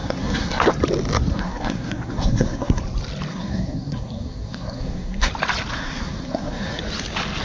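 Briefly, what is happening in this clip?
Footsteps through dry grass, with grass and clothing rustling against a body-worn camera over a steady low rumble on the microphone. A few sharp clicks and rustles stand out.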